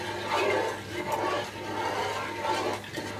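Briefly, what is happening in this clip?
Wooden spatula stirring thick, boiled-down milk in a metal pan: repeated wet swishing and sloshing strokes.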